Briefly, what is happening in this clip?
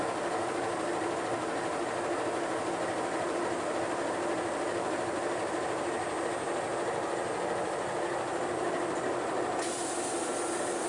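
CC 206 (GE C20EMP) diesel-electric locomotive's V8 diesel engine idling steadily while parked.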